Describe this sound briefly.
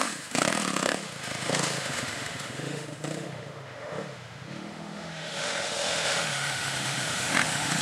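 450 cc four-stroke motocross bikes running on the track, the engine note rising and falling as the throttle is opened and closed.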